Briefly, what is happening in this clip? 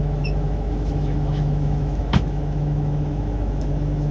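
Cabin noise of an MTR Island Line Q-Train running between stations: a steady low rumble of wheels on track.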